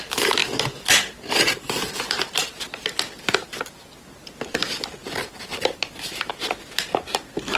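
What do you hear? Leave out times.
Folded paper rustling and crinkling as a pleated sheet is handled around a plastic straw and stapled. Several sharp clicks stand out.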